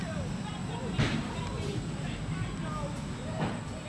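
Steady low hum of a running electric fan under faint background voices, with a sharp tap about a second in and a softer one near the end.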